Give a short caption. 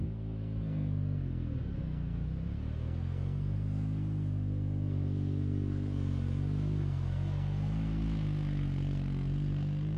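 An ATV engine running steadily at low revs.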